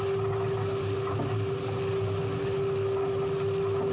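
A boat motor running steadily with a constant hum, over wind and water noise.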